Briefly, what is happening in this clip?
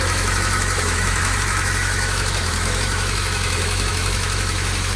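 Komatsu D20P bulldozer's diesel engine running steadily with a deep, even hum.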